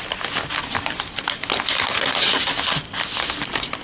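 Paper pages and tucked-in tags of a handmade junk journal rustling and crinkling as they are handled and turned, a dense run of crackles that eases off near the end.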